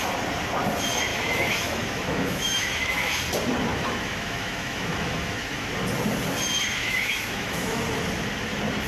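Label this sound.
cross-cut saw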